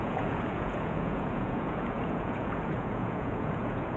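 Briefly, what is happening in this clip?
Steady harbour ambience: an even low rumble with the light wash of calm seawater against the shoreline rocks.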